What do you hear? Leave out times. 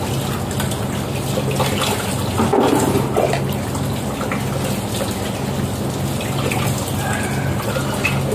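Kitchen tap running into a sink during hand dishwashing, with dishes and utensils clinking and knocking against each other.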